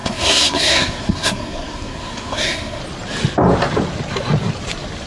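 A hand striking a heavy wooden door: one loud thump about three and a half seconds in, then a few softer ones. A soft rustle comes about half a second in.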